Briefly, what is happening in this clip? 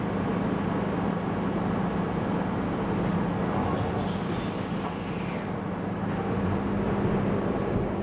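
1996 Kitamura H400C CNC horizontal machining center running under power: a steady mechanical drone and hiss, with faint steady whining tones that come and go.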